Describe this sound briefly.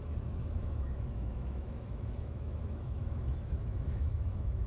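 Car driving, heard from inside the cabin: a steady low rumble of engine and tyre noise.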